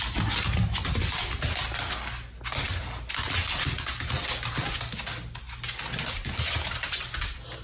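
A beagle's claws clicking on a tile floor as it walks: a quick, irregular patter of clicks with a short pause about two and a half seconds in.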